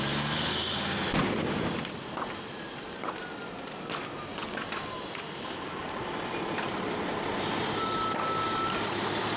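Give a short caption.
A semi-truck burning.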